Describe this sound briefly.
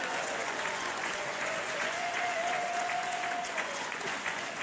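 Audience applauding steadily.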